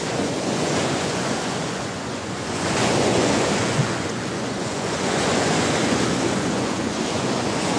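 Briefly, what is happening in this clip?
Ocean surf washing onto a sandy beach.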